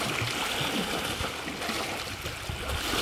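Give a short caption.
Small lake waves lapping and splashing.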